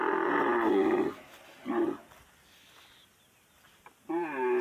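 Dromedary camel bellowing with its head thrown back: one long loud call lasting about a second and a half, a short one about two seconds in, and another call starting near the end.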